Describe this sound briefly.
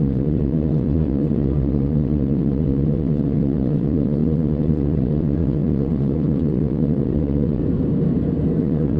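Airbus A320 in flight heard from inside the cabin: a steady, deep rumble of engine and airflow noise, even throughout with no changes.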